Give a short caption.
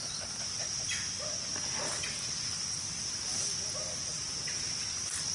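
Insects chirring in a steady, high-pitched drone, with a few faint short rustles of grass being brushed by hand.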